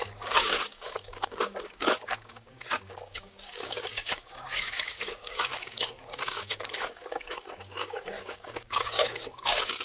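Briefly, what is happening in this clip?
Close-miked eating of a spicy red-sauced fried chicken drumstick: crisp crackling bites of the coating.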